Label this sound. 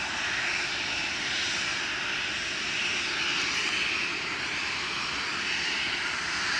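jet engine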